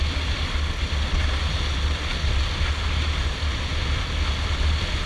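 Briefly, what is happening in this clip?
Stallion Centaur 250 Max motorcycle cruising at a steady speed, its engine running under a heavy, fluctuating wind rumble on the microphone.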